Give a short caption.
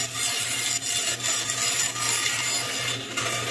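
Band saw running with a steady motor hum while it rips a thin wood strip. The cutting noise comes in several long stretches with brief lulls between them.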